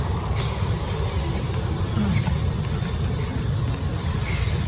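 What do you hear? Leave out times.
A steady, high-pitched drone of insects over a low rumble, with a few faint, short chirps.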